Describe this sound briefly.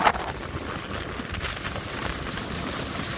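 Speedboat under way: wind buffeting the microphone over the rush of water along the hull.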